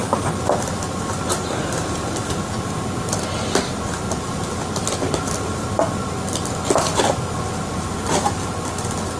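Handling noise from a cardboard toy box as its packing tape is picked at: a few scattered light taps, scrapes and sharp clicks, spaced a second or more apart, over a faint steady background hum.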